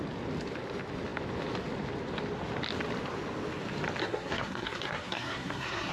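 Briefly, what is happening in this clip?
Steady rushing noise from riding a bicycle on a wet street: wind on the microphone and tyre hiss, with scattered clicks and rattles.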